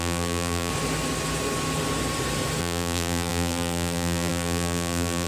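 Steady room hiss and low hum, with a faint steady high tone.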